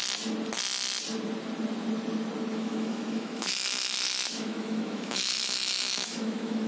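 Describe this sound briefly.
AC TIG welding arc on a cast aluminium wheel, from an Aurora Pro Inter TIG 200 AC/DC Pulse welder.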